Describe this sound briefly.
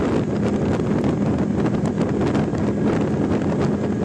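Suzuki Intruder VL800 V-twin running at steady highway speed, its even engine hum under loud, steady wind noise on the microphone.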